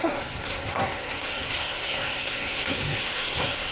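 Sliced onions sizzling and crackling as they fry in oil in a nonstick pan, being stirred with a spatula, at the stage of frying until just translucent. A couple of sharp clicks come in the first second.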